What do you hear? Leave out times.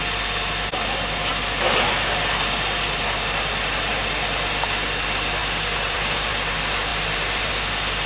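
Steady hiss of a fire hose spraying water onto charred, collapsed roof timbers.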